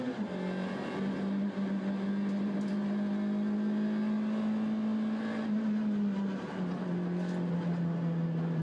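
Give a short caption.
Car engine running hard, heard from inside the cabin.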